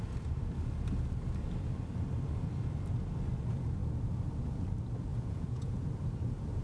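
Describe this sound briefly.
Car driving, heard from inside the cabin.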